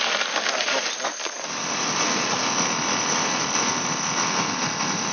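Scuffs and knocks of men pushing a loaded quad bike by hand. About one and a half seconds in, the quad's engine runs steadily as it drives along a dirt track, with a steady high insect trill above it.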